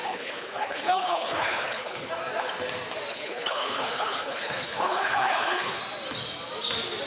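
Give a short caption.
Live basketball gym sound: a basketball dribbled on the hardwood court, with players' and spectators' voices carrying through the echoing hall.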